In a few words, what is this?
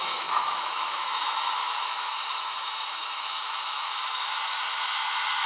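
model train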